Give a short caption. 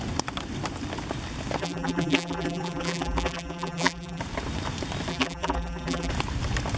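Steady rain falling: a dense, even hiss with many scattered sharp ticks of drops.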